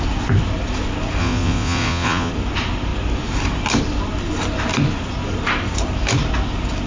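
Stiff chromium trading cards being slid one by one off a stack in the hands, each card giving a short, soft click, about five in all, spaced a second or so apart.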